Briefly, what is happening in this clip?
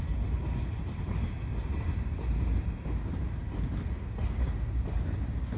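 Covered hopper cars of a slow-moving freight train rolling past: a steady low rumble of steel wheels running on the rails.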